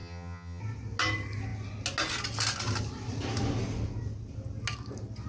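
Metal serving spoon clinking and scraping against a stainless steel serving dish: a few sharp clinks, the loudest about two seconds in, followed by a brief scraping rattle, over a low steady hum.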